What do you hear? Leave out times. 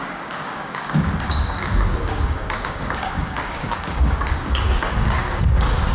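Table tennis balls clicking off bats and tables in a sports hall, with many scattered clicks from several tables at once.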